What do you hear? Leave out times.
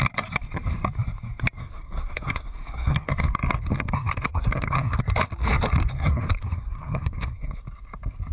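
Kayak noises close to the microphone.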